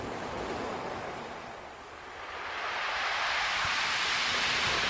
coastal waves at Etretat Normandy France
France